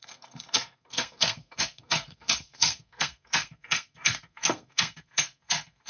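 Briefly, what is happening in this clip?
Clockwork tin clown-in-rocking-chair toy running.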